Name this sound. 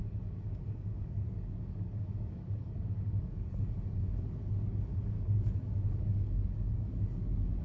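vehicle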